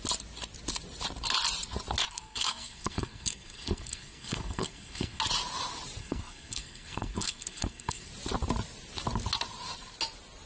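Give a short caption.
Hands kneading soft gulab jamun dough of milk powder and milk in a metal bowl: irregular knocks, taps and scrapes against the bowl, now and then a brief metallic ring.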